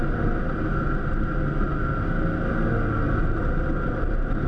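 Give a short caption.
Cub Cadet LTX1050 KW lawn tractor's engine running steadily under load while plowing snow.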